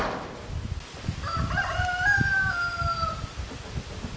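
A rooster crowing once: one drawn-out, stepped call of about two seconds, starting about one and a half seconds in. At the very start, the tail of a loud rushing noise dies away within a second.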